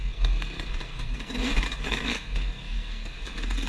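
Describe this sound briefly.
Off-road motorcycle engine revving up and down as it is ridden over a rough forest trail, with the pitch rising and falling. The sound is heard from a helmet camera, with heavy wind rumble and the clatter of the bike over the ground.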